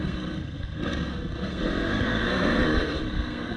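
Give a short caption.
Motocross bike engine heard from on board while riding a dirt track, its revs rising and falling over and over as the rider accelerates and backs off.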